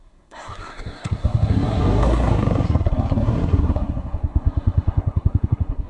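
Royal Enfield motorcycle engine being started: a brief whir from the starter, then the engine catches about one and a half seconds in and settles into a steady, evenly pulsing idle.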